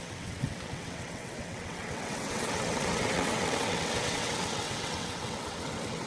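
Sea surf breaking and washing up a sandy beach. The rush of water swells about halfway in and slowly eases off.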